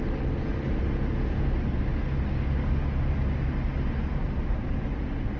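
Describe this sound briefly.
Steady road noise inside a moving car: a continuous low engine drone mixed with tyre and wind rush.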